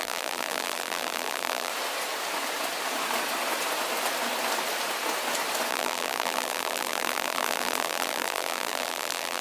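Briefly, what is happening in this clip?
Steady rain falling, an even hiss of many drops that holds level throughout.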